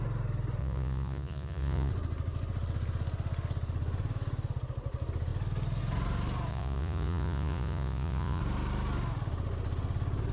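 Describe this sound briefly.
Motorcycle engine running under way on a badly broken hill road, its note rising and falling with the throttle.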